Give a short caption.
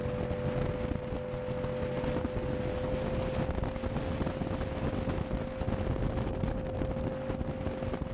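Mercury 150 Pro XS four-stroke outboard running at cruising speed on a bass boat, a steady engine hum under the rush of wind and water over the hull in chop.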